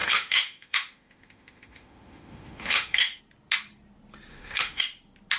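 SIG Sauer P320 M18 airsoft gas-blowback pistol being worked empty: sharp metallic clicks and clacks from racking the slide and pulling the trigger, nine in three groups of three. It is single action only, so the slide has to be racked again to recock it before each trigger pull.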